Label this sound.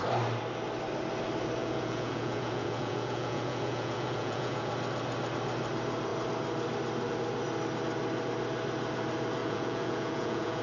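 lathe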